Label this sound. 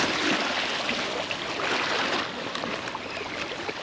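waves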